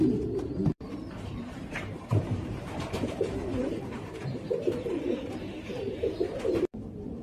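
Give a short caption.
Several domestic pigeons cooing at once in a small loft, a continuous overlapping rumble of low coos, broken by two brief cut-outs.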